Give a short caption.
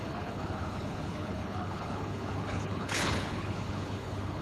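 Automatic couplers of two Shinkansen trains meeting.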